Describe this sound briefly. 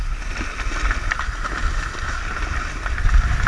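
Wind buffeting the microphone of a handheld camera while riding down a ski slope.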